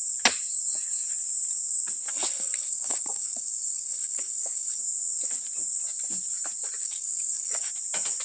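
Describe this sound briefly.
Steady high-pitched insect drone throughout, with scattered knocks and thuds as oil palm fresh fruit bunches are speared with a pole spike and thrown up onto a truck bed.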